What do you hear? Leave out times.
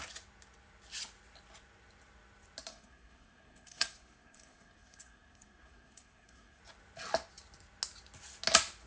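A thin book page being handled and trimmed against a clear acrylic ruler on a cutting mat.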